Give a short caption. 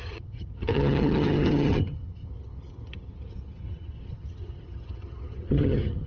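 BMX riding at a skate park.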